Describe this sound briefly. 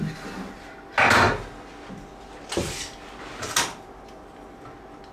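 A stainless gas hob being set down and shifted on a wooden worktop: a series of separate knocks, clunks and scrapes.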